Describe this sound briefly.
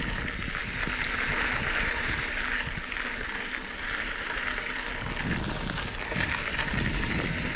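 Specialized Epic 8 Evo mountain bike riding along dirt singletrack: steady tyre and drivetrain noise.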